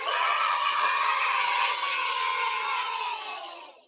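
A group of children cheering together in one long, sustained shout of many voices, cut in abruptly and fading out near the end.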